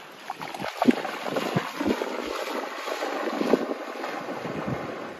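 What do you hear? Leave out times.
Golden retriever splashing into a lake and paddling out.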